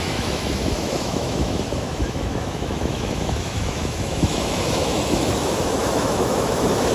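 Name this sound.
ocean waves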